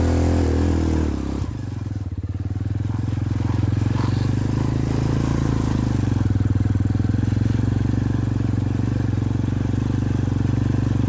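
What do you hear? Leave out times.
Jinling 250cc ATV's single-cylinder four-stroke engine running under way on a dirt track.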